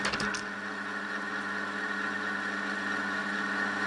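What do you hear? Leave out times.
Small metal lathe running at a steady speed, its motor and gearing giving a steady whine, while the tool takes a light turning cut on a cast aluminium blank.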